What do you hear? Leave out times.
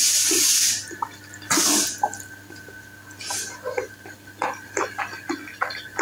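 Close-miked wet chewing and mouth clicks of a person eating rice and jackfruit curry by hand, with fingers squishing the food on the plate.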